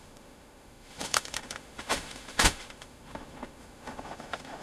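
Food packages being handled: a few brief rustles and light knocks from a plastic bag and boxes, the loudest about two and a half seconds in, over a faint steady hiss.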